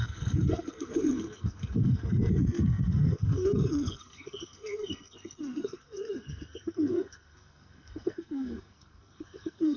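Domestic pigeons in a loft cooing, several birds calling over one another. The calls are dense and loud for the first four seconds, then thin out to scattered coos.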